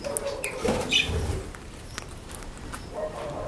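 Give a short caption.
Two Senegal parrots eating a strawberry: scattered soft clicks of beaks biting and chewing, with two short squeaks close together late on, the first the loudest sound.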